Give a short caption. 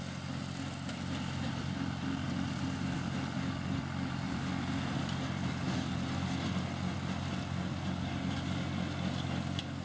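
Ferrari Cobram 65 RS compact tractor's diesel engine running steadily while it mows tall grass with a slasher.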